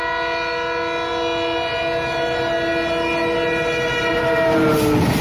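Indian Railways diesel locomotive horn held in one long blast, dropping in pitch and cutting off about four and a half seconds in as the locomotive passes. The rumble of the train running past follows.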